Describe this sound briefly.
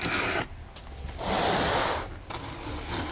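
Box cutter slitting the packing tape on a large cardboard box in two long scrapes.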